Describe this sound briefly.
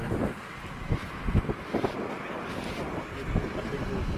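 Wind buffeting the microphone in gusts, with indistinct voices and a few short knocks.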